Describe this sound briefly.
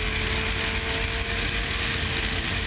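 MG Midget's four-cylinder engine at racing speed.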